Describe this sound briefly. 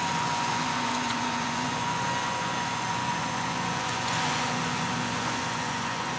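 Grapple truck's engine running steadily to drive its hydraulic loader.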